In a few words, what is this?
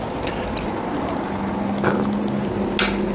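utensil clink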